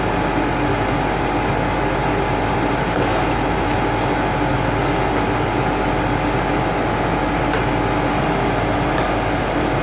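Wooden spatula stirring cooked rice in a nonstick pan: soft scraping and squishing over a steady faint hiss, with a couple of light taps.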